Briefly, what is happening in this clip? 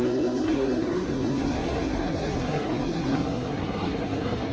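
Motorcycle engine pulling hard under acceleration.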